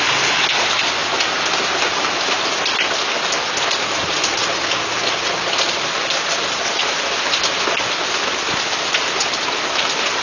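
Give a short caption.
Rain falling steadily during a thunderstorm, with many sharp drop impacts.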